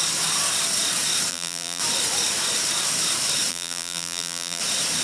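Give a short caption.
Hand-held fountain firework burning with a steady hiss as it sprays sparks.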